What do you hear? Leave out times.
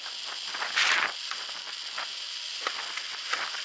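An old belt-driven drill press drilling through a steel pin: a faint steady high whine under irregular clicking and crackling as the bit cuts.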